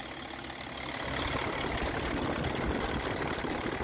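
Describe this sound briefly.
Diesel engine of a 2007 Freightliner Columbia semi tractor idling steadily.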